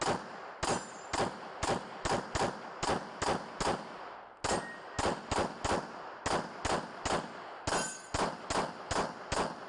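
A rapid string of pistol shots, some twenty-five in all at two to three a second, with a short break about four seconds in.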